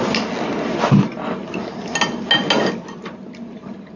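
A toddler eating with a metal spoon: a knock about half a second in and a few sharp, briefly ringing clicks of the spoon against a plastic plate near the middle, then soft chewing sounds.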